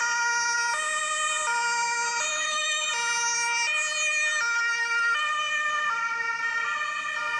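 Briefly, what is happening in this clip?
Water gushing hard out of a tanker truck's rear outlet into a flooded street, a steady rush.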